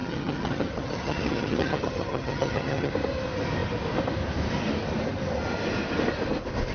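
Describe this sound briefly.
CN freight diesel locomotive's air horn sounding.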